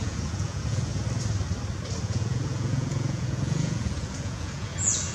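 Low steady rumble of a motor-vehicle engine running, with a brief high squeak that falls in pitch about five seconds in.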